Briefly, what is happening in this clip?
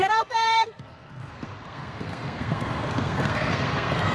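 Basketball dribbled and bouncing on a hardwood gym floor during a youth game, with many short knocks over a hall full of voices.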